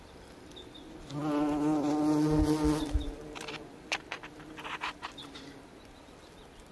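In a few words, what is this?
bee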